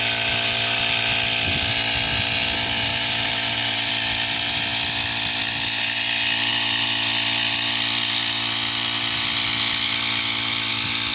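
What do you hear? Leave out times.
Motorized backpack crop sprayer running.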